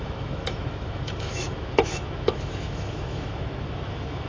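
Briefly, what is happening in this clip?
A few scattered clinks and knocks of kitchen utensils against dishes while guacamole is being made.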